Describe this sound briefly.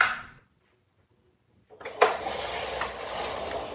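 Silver Reed knitting machine carriage pushed across the needle bed to knit a full row with all needles back in work.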